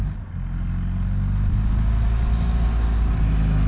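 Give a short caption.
Gas golf cart engine running hard as the cart drives through snow.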